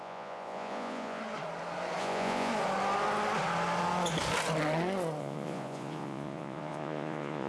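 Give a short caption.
Ford Focus RS WRC's 2.0-litre turbocharged four-cylinder rally engine running hard as the car comes down a gravel stage at speed.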